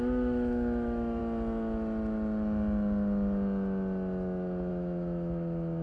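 BMW S1000R's inline-four engine running through a full Akrapovic exhaust while riding, its note sinking slowly and evenly in pitch as the engine eases off. The note dips and picks up again briefly right at the start and once more near the end.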